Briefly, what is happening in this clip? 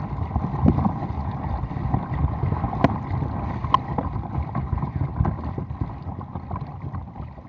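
Paddle strokes splashing and water rushing along the hull of an ORU Bay ST folding kayak under way, with wind buffeting the bow-mounted microphone.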